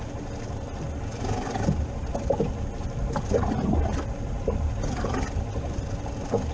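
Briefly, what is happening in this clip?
Sea and wind noise around a rigid inflatable boat drifting on open water.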